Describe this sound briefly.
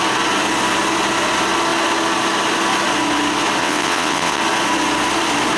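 Caterpillar backhoe loader's diesel engine running steadily under load while it digs.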